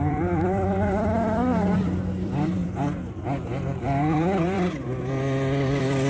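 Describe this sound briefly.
Engine of a large-scale RC buggy revving as it is driven hard, its pitch rising and falling with the throttle.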